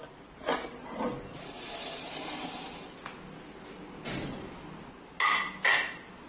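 A ceramic plate clinking against the rim of a steel mixing bowl: a sharp clink as it is set over the bowl as a lid, a few light knocks, then two sharp ringing clinks about half a second apart near the end as it is lifted off.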